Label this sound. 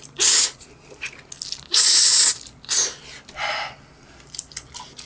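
eating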